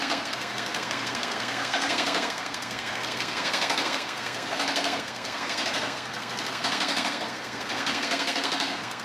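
Homemade differential-driven power hammer running, its upper die striking a sheet metal panel in a rapid, continuous stream of hits. The hits grow louder and ease off every second or two as the panel is worked between the dies.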